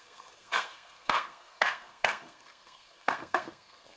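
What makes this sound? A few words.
knocking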